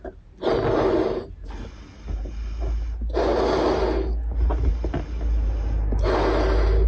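Someone blowing up a 9-inch party balloon by mouth: three long breaths pushed into the balloon, each about a second long, with quieter pauses between them as she breathes in.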